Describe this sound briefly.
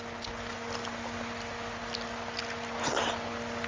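Eating by hand: fingers mixing and squishing rice and curry on a plastic plate with small soft ticks.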